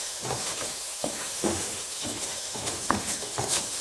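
Thick chicken curry gravy sizzling in a nonstick pan while a wooden spatula stirs it, with a scraping stroke about twice a second over a steady frying hiss.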